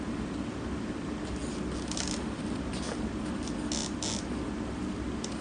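Shoe knife slicing a narrow bevel off the edge of a leather welt strip: several short, dry scraping cuts over a steady low hum.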